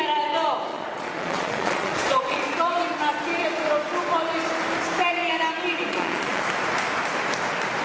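An audience applauding while a woman keeps speaking into the podium microphones over the clapping.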